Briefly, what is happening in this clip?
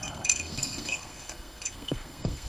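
Small bells tinkling irregularly.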